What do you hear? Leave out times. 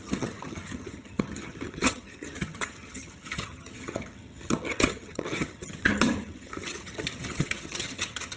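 Scissors snipping through a taped paper mailer, with crinkling and tearing of the paper and packing tape in irregular short snips and rustles.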